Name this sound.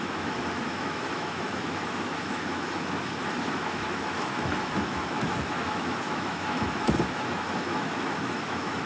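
background noise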